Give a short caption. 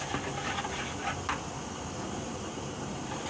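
Utensil stirring brownie batter in a bowl.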